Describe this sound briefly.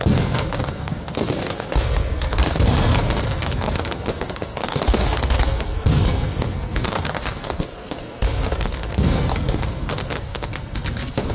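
Aerial fireworks display.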